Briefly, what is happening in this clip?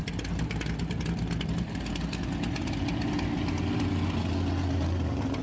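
The drag-racing 1956 Ford Thunderbird's 514 cubic-inch Ford V8 running loudly and steadily, rising and falling a little in revs.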